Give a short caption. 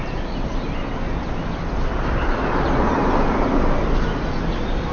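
Outdoor ambience.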